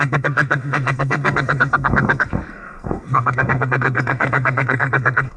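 Duck call blown in a fast, even chatter of about ten notes a second, in two runs of two to three seconds with a short break between. This is the rapid feed-call calling used to pull in passing mallards.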